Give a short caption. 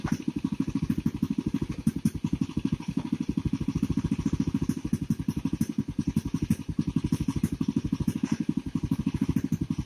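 Small motorcycle-type engine of a motorized cargo cart running at idle with a fast, steady putter.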